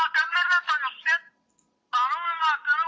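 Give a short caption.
Speech over a telephone line: voices sounding thin and narrow, talking almost continuously with a few short pauses.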